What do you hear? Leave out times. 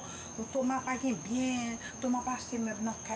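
Crickets chirping in one steady, high, unbroken trill, under voices talking throughout.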